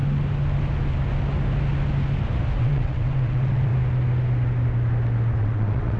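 BMW S1000XR's inline-four engine running at a steady cruise. Its note steps slightly lower about two and a half seconds in and then holds, under a heavy rush of wind on the microphone.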